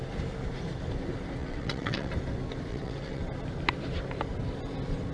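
Boat motor running steadily at idle, a low hum under a few light clicks and knocks from the deck.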